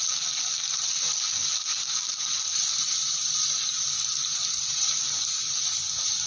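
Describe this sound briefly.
Ginger-garlic paste frying in hot oil in a kadhai with whole spices.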